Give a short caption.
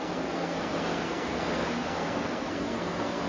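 Rough surf churning and rushing through a narrow inlet, a steady wash of breaking water, with the low, even drone of boat outboard engines running underneath.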